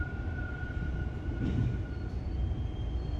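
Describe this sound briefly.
Interior of a T1 subway car running at speed through the tunnel: a steady low rumble of wheels on track, with high-pitched squeals that come and go and a few clacks over rail joints.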